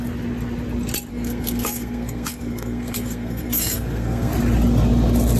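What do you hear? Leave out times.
A Samsung SGH-A837 flip phone being smashed on concrete: several sharp knocks and clinks of plastic and glass.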